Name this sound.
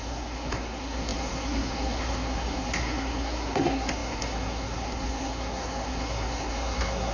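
hand tools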